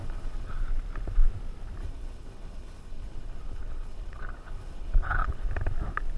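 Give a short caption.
Outdoor wind rumbling on an action camera's microphone, with scattered sharp knocks and pops.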